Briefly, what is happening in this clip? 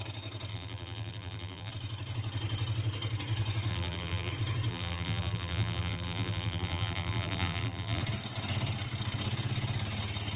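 Honda CG 125 single-cylinder engine idling, heard close to the cylinder head, with a fast, even clatter over the idle. The noise comes from a loose flywheel (magneto rotor) whose welded hub repair has broken, letting it wobble.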